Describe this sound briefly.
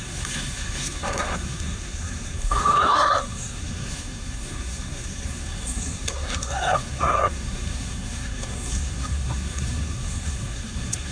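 Domestic hens clucking.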